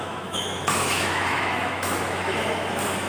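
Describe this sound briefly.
Badminton rally in a sports hall.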